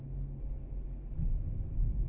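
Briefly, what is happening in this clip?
Mazda 3 driving in traffic: a steady low rumble of engine and road noise.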